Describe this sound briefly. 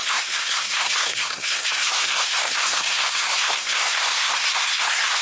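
Rushing water of shallow river rapids, a steady hiss.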